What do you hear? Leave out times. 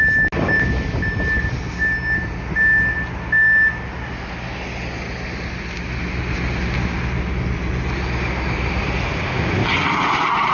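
Ford Mustang GT's V8 running with a steady low rumble.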